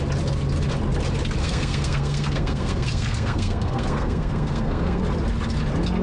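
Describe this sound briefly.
Rally car engine running hard along a stage, its pitch holding, dropping and climbing again in steps as it accelerates and changes gear, over continuous tyre and road noise.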